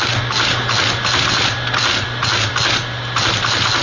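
Teletype ASR 33 typed on at its keyboard, running with a steady motor hum and clattering through one character cycle after another, about three a second, printing and punching paper tape. The freshly readjusted tape punch is now punching all its holes.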